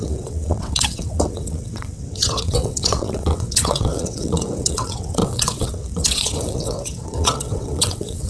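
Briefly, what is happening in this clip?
Close-miked chewing of rice and fish curry eaten by hand, with many small sharp clicks. Fingers scrape and gather the rice across a steel plate.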